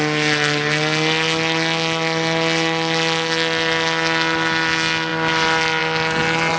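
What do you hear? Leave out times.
Propeller engine of the OS Wifanusa flying boat at takeoff power during its run across the water.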